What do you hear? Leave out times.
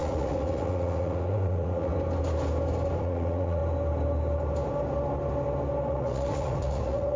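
Cummins ISL diesel of a New Flyer D40LF transit bus heard from inside the cabin, running steadily at idle.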